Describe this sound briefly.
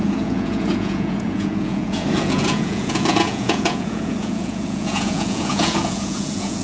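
JCB backhoe loader's diesel engine running steadily as the backhoe arm digs and dumps in a gravel trench.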